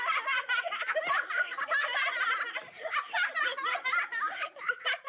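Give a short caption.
A group of children's high voices laughing and giggling together, starting abruptly and running on throughout.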